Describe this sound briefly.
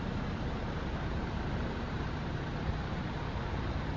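Diesel engine of a MAN TGX 26.480 tractor unit, a 12.4-litre straight-six, idling steadily at an even level.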